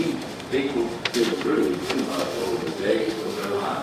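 A congregation reading a responsive line aloud together, many voices speaking in unison, distant and blurred.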